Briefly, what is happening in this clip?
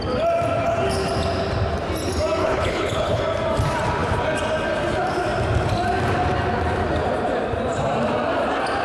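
A futsal ball being kicked and bouncing on a wooden indoor court, with voices calling out across an echoing sports hall.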